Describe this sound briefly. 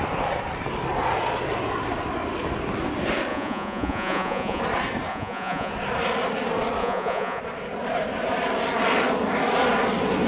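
Fighter jet flying an aerobatic display overhead.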